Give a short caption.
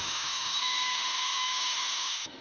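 Power drill running in a series of short runs, starting and stopping, while holes are drilled and tapped in an aluminium bracket.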